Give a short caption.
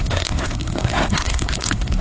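Knife slicing through raw onions on a wooden cutting board: crisp, irregular crunching cuts, over a crackling wood campfire.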